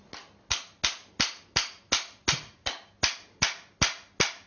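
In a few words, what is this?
hammer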